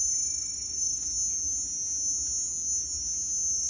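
A steady, high-pitched chorus of insects, with a low rumble underneath.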